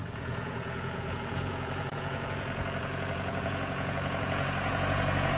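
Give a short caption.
Mahindra 4x4 jeep's diesel engine running steadily as it is driven over a rough off-road track.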